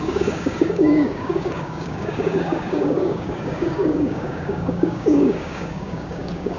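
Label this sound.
pigeon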